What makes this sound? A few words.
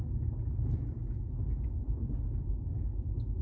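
car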